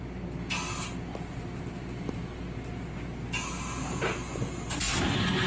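Metro-North M7 electric railcar running, heard from inside the car as a steady low rumble. Short hisses come about a second in and again halfway through, then a loud, sudden rushing whoosh starts about five seconds in and lasts just over a second.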